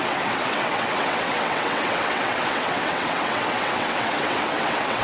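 Heavy rain falling steadily: a loud, even hiss of downpour.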